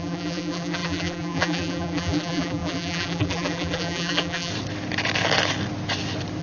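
Irregular faint scratchy rasping and crinkling from a mating pair of Japanese rhinoceros beetles (Trypoxylus dichotomus) on paper, the loudest burst a little over halfway through, over a steady low hum. During mating the male makes a weak squeaky chirp by rubbing his abdomen.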